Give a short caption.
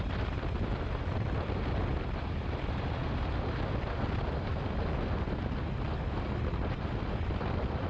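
Motorcycle riding along a road: engine running under a steady rush of wind on the microphone.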